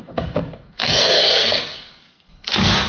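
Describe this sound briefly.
Handheld power driver whirring in repeated short runs as it backs the screws out of a motorcycle's fairing and tail-section panels.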